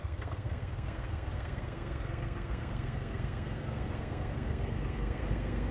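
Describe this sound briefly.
A motorbike riding slowly past queued traffic, its engine running under a steady low rumble of road noise and idling vehicles.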